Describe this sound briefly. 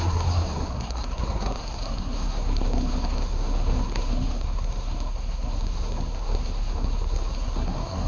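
Powered parachute's engine and propeller running steadily in flight, a low drone with wind buffeting the microphone.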